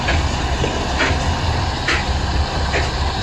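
Metal spoon clicking and scraping against a glass jar of minced garlic, about one light click a second, the last near the end the loudest, over a steady low hum.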